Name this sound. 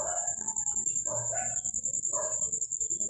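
dog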